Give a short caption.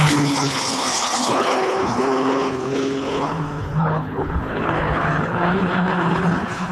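Porsche 911 race car's air-cooled flat-six engine at full throttle on a hillclimb.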